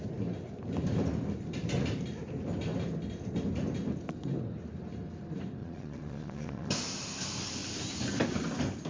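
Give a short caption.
Inside a MAZ-105 articulated city bus under way: engine and road rumble with rattling of the body and fittings.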